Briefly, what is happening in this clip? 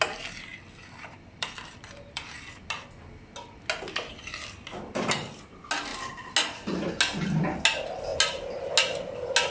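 A metal spoon stirring rice and water in a stainless steel pot, scraping and clinking against the pot's sides and bottom in many sharp, irregular taps.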